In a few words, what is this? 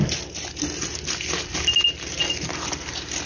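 goat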